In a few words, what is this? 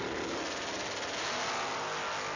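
drag car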